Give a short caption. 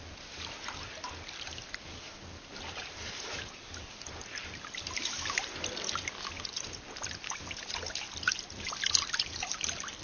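Water sloshing and splashing in a galvanized metal tub as a person shifts around in it.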